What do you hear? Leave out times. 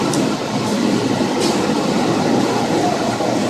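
Steady rumbling noise inside a ship's wheelhouse in a storm sea, the wind, waves and ship's machinery blending into one even roar, with a few faint ticks.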